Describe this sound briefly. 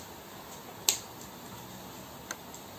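Sharp clicks of a modded spinning pen knocking against the fingers as it is spun and caught.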